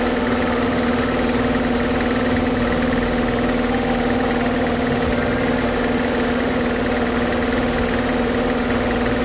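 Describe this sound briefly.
A machine running with a steady, unchanging hum made of several held tones.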